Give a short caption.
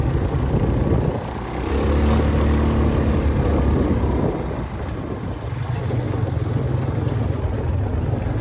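Off-road vehicle driving along a rough dirt and gravel track.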